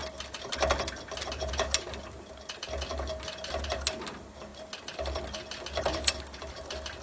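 Railroad crossing gate mechanism whirring and clicking in short, uneven spurts about once a second as it keeps jiggling the raised arm back and forth with no train present: the gate is malfunctioning.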